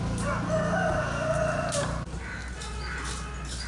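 A rooster crowing once, one long call that stops abruptly a little over two seconds in, followed by faint scattered clicks.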